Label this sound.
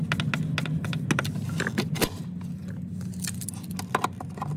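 tool handling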